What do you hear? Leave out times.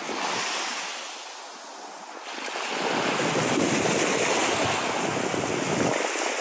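Small surf waves breaking and washing up a sand beach.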